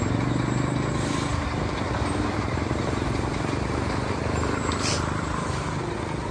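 Motor vehicle engine running steadily and gradually fading as it moves away, with two brief sharp clicks.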